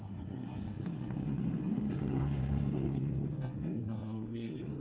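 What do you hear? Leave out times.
A car passing close by.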